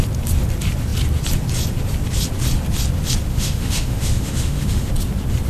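Metal gua sha scraper stroking repeatedly over oiled skin on a back: short, even scrapes at about three a second. A steady low hum runs underneath.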